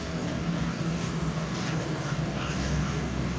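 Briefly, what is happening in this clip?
A low vehicle engine rumble with a steady hum.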